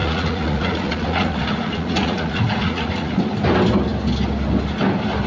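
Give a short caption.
Hitachi hydraulic excavator's diesel engine running steadily under load while its bucket pours sand and stones through a steel sieve screen into a dump truck. The pouring makes a hiss, and rocks and clods knock and clatter repeatedly against the screen and the truck bed.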